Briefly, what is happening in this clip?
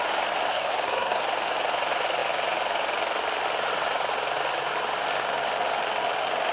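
A vehicle engine running steadily and loudly under way, with a rough, rattly tone.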